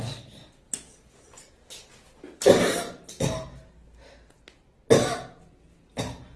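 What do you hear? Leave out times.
A person coughing repeatedly in short, sharp coughs.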